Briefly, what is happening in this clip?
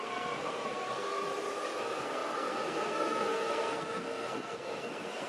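Two coupled PESA Elf II 21WEa electric multiple units pulling away and accelerating past. Their traction drive gives a whine that rises slowly in pitch over the wheel and rail noise, louder as the train passes closest.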